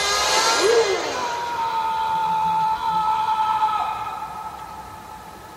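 Action-film soundtrack heard through a monitor's speakers, recorded off the screen: held whining tones with sliding pitches, one tone dropping a little about three and a half seconds in, all fading down toward the end.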